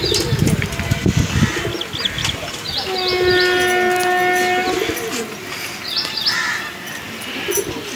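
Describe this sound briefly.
Domestic pigeons cooing in low, pulsing bouts as they feed.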